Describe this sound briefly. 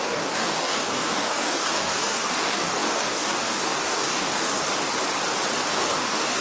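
Mountain stream rushing over rocks and small rapids: a steady, loud wash of water that does not change.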